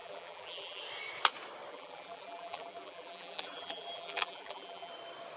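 Outdoor background hiss with a faint steady high tone, broken by one loud sharp click a little under one and a half seconds in and a few smaller clicks around three and a half seconds in.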